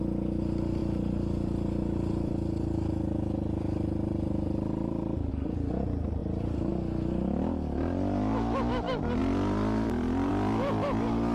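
Yamaha Raptor 700 quad's single-cylinder four-stroke engine running at a steady speed for about six seconds, then revving up and down in repeated swells as the throttle is worked.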